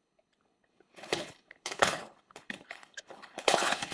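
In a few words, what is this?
packaging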